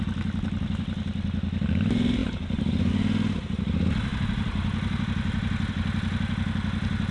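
Yamaha Ténéré 700's parallel-twin engine running steadily, with the revs rising briefly twice around the middle.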